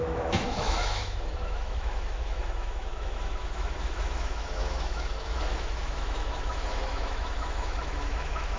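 A warm MGB four-cylinder engine with twin SU carburetors cranking and catching about half a second in, then idling steadily.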